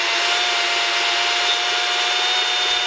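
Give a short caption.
DeWalt electric chainsaw running at a steady high whine.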